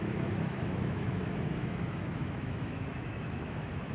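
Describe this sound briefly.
Steady traffic noise of a busy city street, mostly motorbikes passing.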